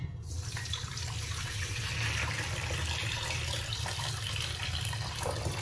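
Water poured from a plastic pitcher into a stainless steel mixing bowl, splashing steadily onto TSP powder as the bowl fills; the pour stops about five and a half seconds in.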